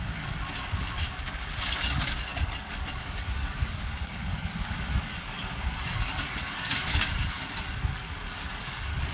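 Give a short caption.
Compact tractor engine running steadily while it pulls a rotary tiller through the soil, the rumble swelling and easing as it works.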